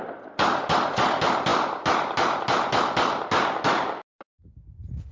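Rapid gunfire: a loud shot fades in the first half second, then a fast string of sharp shots, about four or five a second, runs for some three and a half seconds and stops abruptly.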